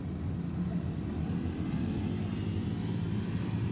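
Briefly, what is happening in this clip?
Diesel locomotive engine running steadily, growing gradually louder.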